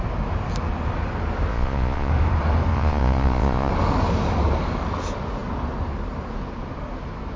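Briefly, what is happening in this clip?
Road traffic noise with passing cars, a steady rumbling hiss with a few sharp clicks.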